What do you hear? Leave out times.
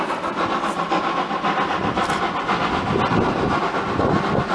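Steam locomotive hauling coaches past at close range.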